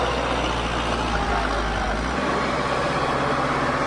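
Massey Ferguson tractor's diesel engine running steadily under load, its low note changing about two seconds in.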